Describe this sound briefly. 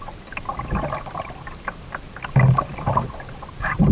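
Kayak paddling.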